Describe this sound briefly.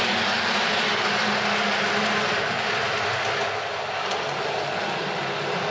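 OO gauge model two-car diesel multiple unit running on DC: its motor whirring and its wheels running on the track.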